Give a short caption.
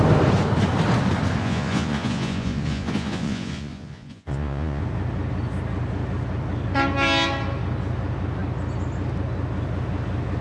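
Narrow-gauge diesel locomotive hauling coaches.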